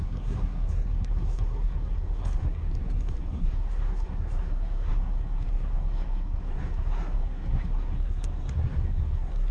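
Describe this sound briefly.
Heavy truck's diesel engine running with a steady low drone, with a few faint ticks and rattles over it.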